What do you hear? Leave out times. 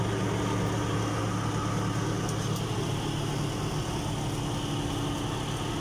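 An engine idling with a steady low hum over street background noise.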